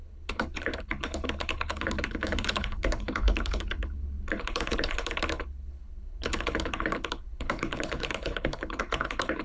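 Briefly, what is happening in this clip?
Typing on an MxSS custom 65% mechanical keyboard, a polycarbonate case with a brass weight, lubed T1 tactile switches and GMK DMG keycaps. Quick runs of keystrokes with short pauses.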